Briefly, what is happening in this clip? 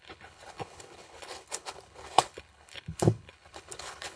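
Thin cardboard box being torn open by hand.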